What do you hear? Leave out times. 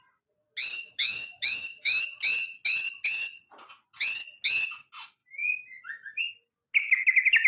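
White-rumped shama (murai batu) singing loudly in a varied string of whistled and chattering phrases.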